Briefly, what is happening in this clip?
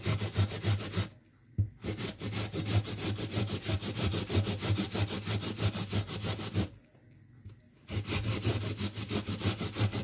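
A red onion being grated by hand on a flat grater: fast, even rasping strokes in four long runs with short pauses between.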